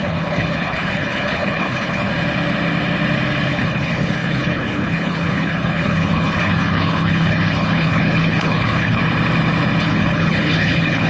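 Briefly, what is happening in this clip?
New Holland T9.450 four-wheel-drive tractor's diesel engine running steadily as it pulls an anhydrous ammonia applicator toolbar through the field, growing louder as the tractor comes closer.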